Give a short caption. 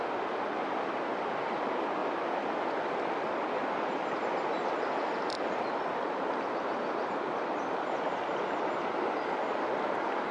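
Steady rush of a broad, fast river's current, an even noise. A few brief sharp clicks come through it.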